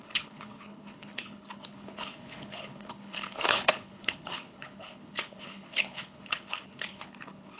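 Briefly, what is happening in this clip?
Close-miked biting, chewing and crunching of crispy glutinous-rice-battered sweet and sour pork, with sharp crackles and wet mouth sounds throughout.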